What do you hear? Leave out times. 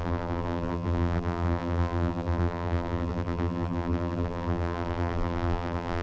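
Steady engine and road noise from a Jeep Renegade driving along a road, with a faint steady whine above the rumble.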